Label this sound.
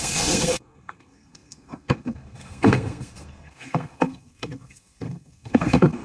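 water tap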